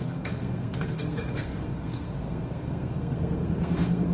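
A propane tree being screwed by hand onto a propane tank's valve: a few faint metal clicks over a steady low hum.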